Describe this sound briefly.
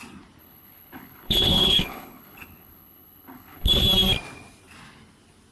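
Paper popcorn bucket forming machine running through its cycle.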